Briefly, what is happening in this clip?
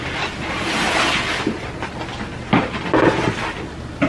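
Handling of cowboy boots in a cardboard shoe box: plastic wrapping rustles as the boots are lifted and set down, with several sharp knocks of the boots against the box and the wooden floor.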